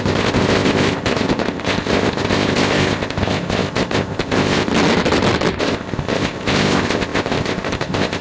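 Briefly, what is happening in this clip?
Fireworks display: aerial shells bursting in a dense, continuous barrage of overlapping bangs.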